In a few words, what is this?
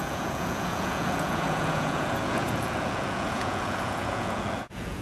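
road traffic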